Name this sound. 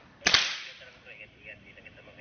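rifle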